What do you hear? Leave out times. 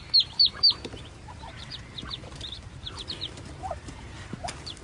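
Ducklings peeping.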